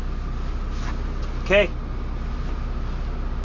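A semi-truck's diesel engine idling, heard from inside the cab as a steady low hum.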